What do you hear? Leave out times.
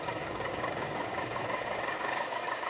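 Light single-engine airplane's piston engine and propeller running at low power, heard from inside the cockpit during the landing rollout and taxi. A steady hum.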